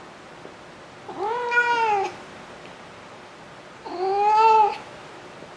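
Domestic cat meowing twice, two drawn-out meows that each rise and then fall in pitch, the first about a second in and the second a little after the middle.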